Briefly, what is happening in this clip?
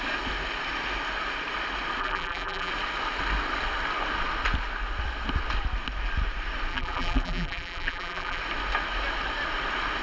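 Fast, high river water rushing and gurgling steadily around a paddler's boat, with low thumps of wind buffeting the microphone at times.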